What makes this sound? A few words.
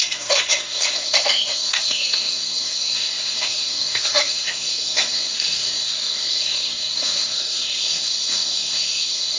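charcoal briquettes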